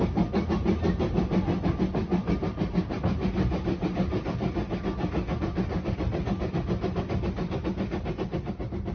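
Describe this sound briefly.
Narrow-gauge steam locomotive running, heard from its footplate: a fast, even beat of exhaust and running gear over the rails.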